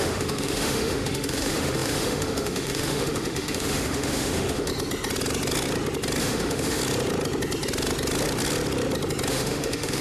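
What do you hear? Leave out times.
Four-stroke petrol engine on a test stand, its pistons fitted with rubber piston rings, running steadily.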